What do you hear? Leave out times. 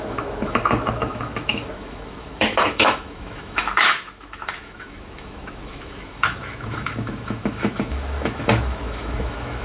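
Glass bottle and spray top being handled: scattered light clicks and knocks.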